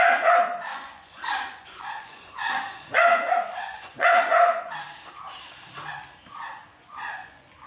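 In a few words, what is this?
dog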